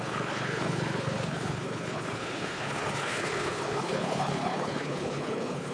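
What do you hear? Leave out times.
A motor vehicle driving past.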